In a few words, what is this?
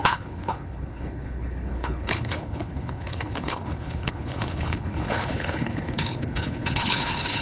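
kibble pouring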